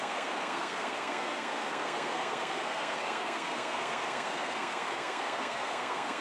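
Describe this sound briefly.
River water rushing steadily over shallow riffles.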